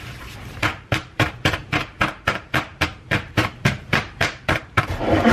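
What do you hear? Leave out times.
Chopsticks clinking against a glass mixing bowl of beaten egg: a few scattered clinks.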